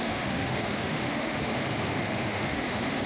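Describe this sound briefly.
Waterfall pouring down a rock face: a steady, unbroken rush of falling water, with a couple of brief low bumps.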